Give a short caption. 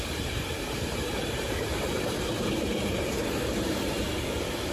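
Container freight train wagons rolling past: a steady rumble and clatter of steel wheels on the rails.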